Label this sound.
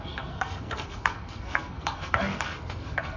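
table tennis ball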